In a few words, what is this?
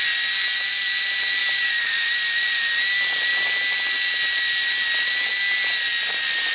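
scroll saw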